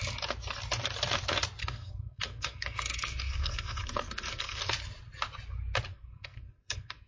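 Phillips screwdriver backing out the small screws of an Asus Vivobook laptop's bottom cover: a run of irregular sharp clicks and ticks from the driver and the loosened screws, over a low steady hum.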